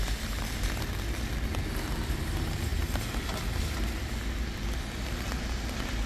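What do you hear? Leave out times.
Steady rain falling outdoors, heard as an even hiss, with a constant low rumble beneath it.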